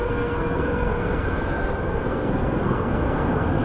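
Royal Enfield Himalayan 450 single-cylinder motorcycle riding steadily at low speed, engine and wind noise mixed with the traffic ahead, echoing as it enters a road tunnel behind a bus.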